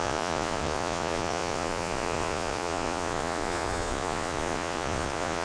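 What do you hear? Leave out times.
Stream water running, a steady even rush.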